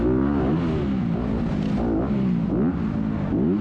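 Single-cylinder dirt bike engine heard close up from on the bike, revving up and down over and over as the throttle is opened and chopped through the jumps.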